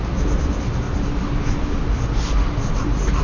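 Red coloured pencil scratching across sketchbook paper in a quick run of short, repeated strokes, a few to the second.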